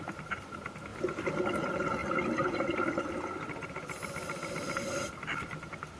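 Scuba regulator breathing heard underwater: exhaled bubbles burbling and hissing, louder from about a second in until shortly before the end, over a steady crackle of small ticks.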